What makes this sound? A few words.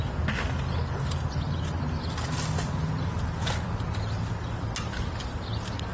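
shovel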